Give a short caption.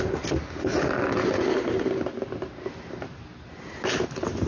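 Plastic ball rolling and rattling around the track of a circular ball-track cat toy as a kitten bats at it.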